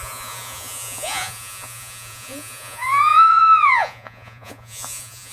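Breath hissing as a ripped mylar character balloon is blown up by mouth. About two and a half seconds in, a loud high squeal rises and falls in pitch for about a second.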